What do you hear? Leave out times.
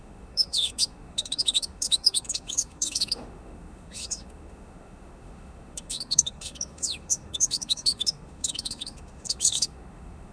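European goldfinch singing in two runs of quick, high twittering.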